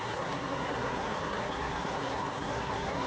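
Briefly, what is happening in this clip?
Heavy lorry diesel engines running steadily as classic tractor units, among them a Foden and an ERF, drive slowly past one after another.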